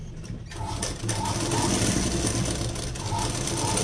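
Domestic sewing machine stitching through layered blouse fabric and lining, starting up under a second in and then running steadily.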